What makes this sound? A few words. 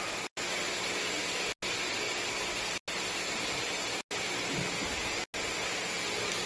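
room noise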